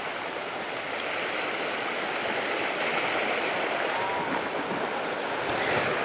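Ocean surf washing over the shoreline rocks, a steady hiss of moving water.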